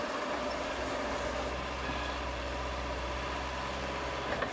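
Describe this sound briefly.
Small crawler bulldozer's diesel engine running steadily under load as it pushes dirt fill.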